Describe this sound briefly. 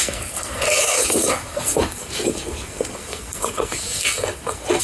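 Eating by hand: a person chewing a mouthful of rice and fish curry, with a string of short, faint mouth clicks and smacks, and fingers picking at the food on the plates.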